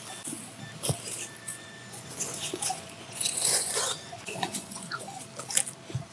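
Hand digger and gloved fingers scraping and crunching through grassy soil while a metal detecting target is dug out. There are scattered sharp clicks, and a denser crunchy scrape about three seconds in.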